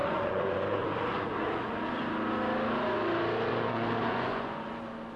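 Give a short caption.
Diesel tractor-trailer truck running along a highway.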